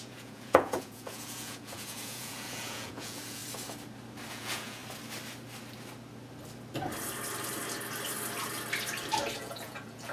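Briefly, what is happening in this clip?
Paper towel rubbing and rustling against a glass mason jar as it is wiped dry of spilled lamp oil.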